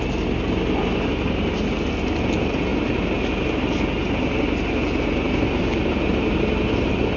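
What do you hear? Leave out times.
Engine of a truck-mounted sewer suction and jetting machine running at a steady drone.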